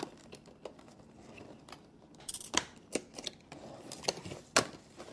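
Clear plastic clamshell packaging being worked open by hand: its plastic fasteners snap loose with scattered sharp clicks and crinkles, most of them in the second half.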